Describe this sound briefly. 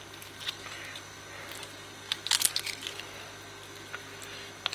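A knife cutting and scraping flesh off the skull of a severed African catfish head: scattered short crunching and tearing sounds.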